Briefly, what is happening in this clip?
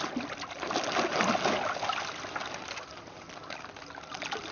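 Shallow pond water splashing and trickling as handlers wade and work a koi in a plastic bag.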